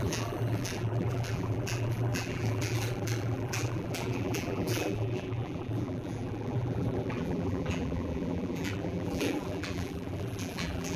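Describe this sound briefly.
Steady drone of ship engine-room machinery.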